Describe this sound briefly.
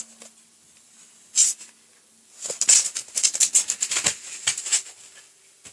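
Husky puppy scrabbling on a wooden floor while worrying a floppy toy.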